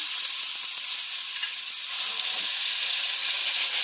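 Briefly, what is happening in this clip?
Top sirloin steak sizzling in hot browned butter in a stainless steel pan, a steady frying hiss.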